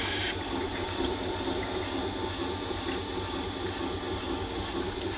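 Tormek wet grinder running, a knife edge hissing against the turning wet stone until it stops under half a second in. The machine runs on with a steady low hum and the wet stone turning.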